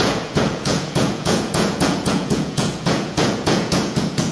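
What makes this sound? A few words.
meat mallet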